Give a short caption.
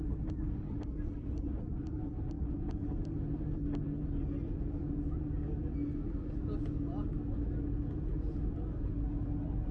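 Busy market street ambience: background chatter of many voices over a steady low mechanical hum.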